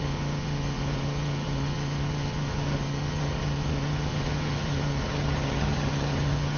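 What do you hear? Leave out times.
Loud, steady electrical mains hum with a buzzing stack of overtones and a layer of static hiss.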